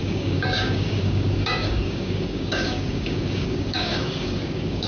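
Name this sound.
spatula stirring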